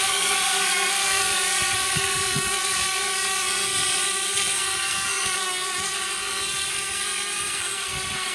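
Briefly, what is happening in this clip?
Small quadcopter drone's propellers buzzing at a steady pitch as it lifts off and climbs away.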